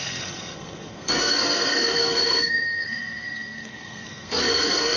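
Desk telephone ringing with a bell-like ring: two rings, each about a second and a half long, about three seconds apart.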